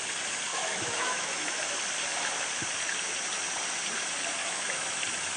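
Steady rush of running water in a polar bear's pool, with faint light splashing as the bear swims pushing a floating plastic tank.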